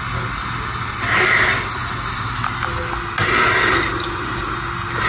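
Old Mansfield toilet being flushed. A sharp click comes about midway as the flush mechanism is worked, and near the end water starts rushing out of the tank through the lifted flush valve.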